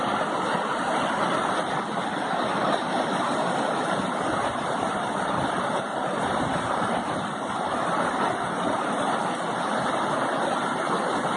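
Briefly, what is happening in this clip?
Mountain creek tumbling in small waterfalls over boulders: a steady, unbroken rushing of white water.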